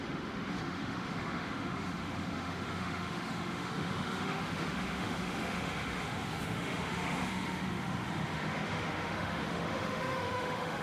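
Tracked amphibious assault vehicles running steadily as they come ashore through the surf: a low engine drone with faint high whining tones over it.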